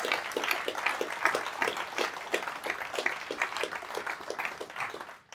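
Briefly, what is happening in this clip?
Audience applauding.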